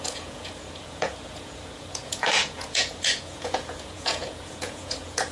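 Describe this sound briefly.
Irregular small clicks, taps and scraping rustles from dirt-encrusted speaker crossover parts (capacitors, inductor coils, wire leads) being handled, pulled apart and set down on a hardboard board, with sharper snips or clicks that fit side-cutting pliers.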